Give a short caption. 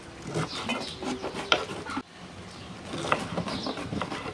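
Fresh cucumbers being packed by hand into a glass jar: frequent, irregular knocks and clinks of cucumbers against the glass, with jars shifted on the table.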